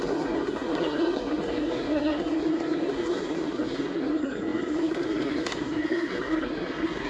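Radio-controlled dump truck's electric drive motor and gearbox running with a steady whine.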